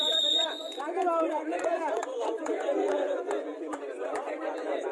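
A referee's whistle blown once, a short, loud high blast lasting under a second near the start, over the continuous chatter and shouting of a large crowd of spectators.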